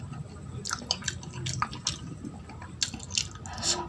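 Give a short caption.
Fingers squishing and mixing rice into runny dal on a steel plate: a string of wet clicks and smacks.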